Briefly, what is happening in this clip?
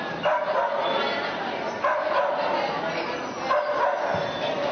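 A dog barking over and over, short pitched barks and yips coming in quick runs, mixed with people's voices.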